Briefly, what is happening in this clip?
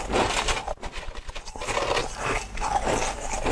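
Flaky freezer frost being bitten and chewed close to the microphone: a dense run of crisp crunching.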